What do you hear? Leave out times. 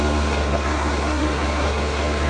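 Massey Ferguson 385 tractor's diesel engine labouring steadily under a heavy pull, a deep continuous drone at near-constant pitch. The strain is that of hauling an overloaded sugarcane trolley, enough to lift the tractor's front wheels.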